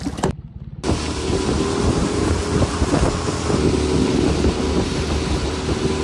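A boat motor running steadily under a wash of wind noise on the microphone. It cuts in about half a second in, after a short break.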